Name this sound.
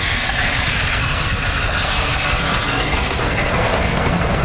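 steam locomotive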